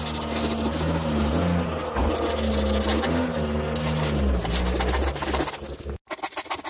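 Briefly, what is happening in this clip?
Utility knife scraping and cutting through carpet lining on a wooden subwoofer box, over a low droning tone that shifts pitch now and then.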